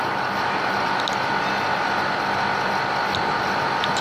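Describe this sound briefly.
Steady urban background hum with a few faint steady tones, dotted with short, sharp high clicks.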